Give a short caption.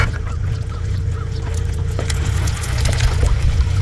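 A boat motor runs with a steady low hum.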